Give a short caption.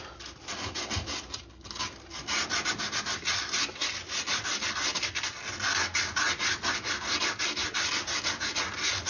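Sandpaper worked by hand inside the steel upper control-arm bushing bore of a Ford 8.8 rear axle housing, cleaning it out after the old bushing was cut out. It goes in quick, even back-and-forth scraping strokes.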